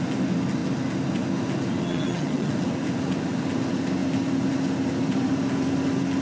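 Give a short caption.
Steady engine and tyre noise inside a vehicle's cabin cruising at highway speed, with a constant low hum under it.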